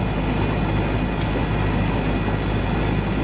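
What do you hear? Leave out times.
Goodman central air conditioner's outdoor condensing unit running: a steady hum from the compressor and condenser fan, with several constant tones over an even rushing noise.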